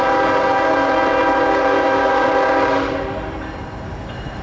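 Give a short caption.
Multi-chime air horn of a CSX GE ES44AH diesel locomotive, sounded in three long blasts with the last the longest, over the low rumble of the approaching train.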